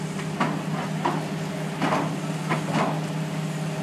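Steady low drone of a fire engine's engine and pump running, with about five short spurts of hose spray hitting the burning car.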